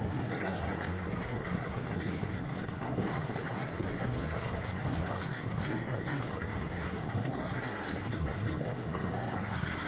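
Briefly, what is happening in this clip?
Class 37 diesel locomotive working hard at the head of a passenger train, heard from a carriage along with the steady rumble of wheels on rail while the train runs at speed.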